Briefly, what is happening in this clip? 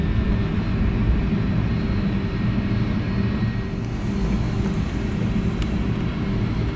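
Boeing 757-300 jet engines with a steady low rumble.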